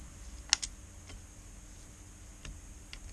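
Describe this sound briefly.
Scattered small clicks and ticks of a thin metal tool prying at the bottom edge of an iPhone, beside its stripped bottom screws, to lift the screen.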